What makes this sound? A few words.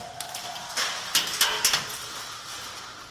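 impacts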